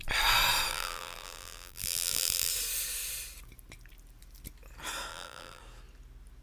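A man breathing hard through his mouth, three long hissing breaths in and out, with a few sharp wet mouth clicks from chewing in between. These are the breaths of someone eating very spicy chicken wings.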